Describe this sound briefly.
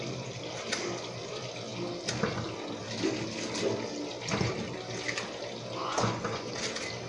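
Buffalo sauce simmering and bubbling in a wok.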